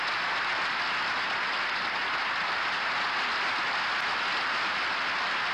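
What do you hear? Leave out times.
Studio audience applauding: dense, steady clapping that holds at one level.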